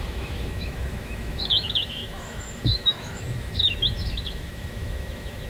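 A small songbird chirping in three short, quick bursts, about a second in, in the middle, and again soon after. The calls are high and clipped, not the cranes' low trumpeting, over a steady low background rumble.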